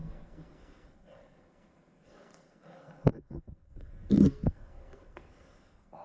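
A few sharp knocks and a louder scuffing thump about two-thirds of the way through, footsteps and handling on a bare, damaged floor, with faint murmured voices near the start.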